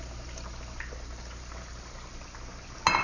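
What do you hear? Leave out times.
Breaded gar pieces deep-frying in a pot of 350-degree oil.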